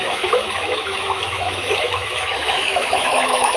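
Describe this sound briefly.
Shallow stream water trickling and flowing over rocks, a steady running-water sound with a few small knocks.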